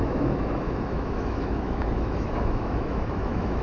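Fast-flowing river rushing over boulders and rocks: a steady, even rushing of water.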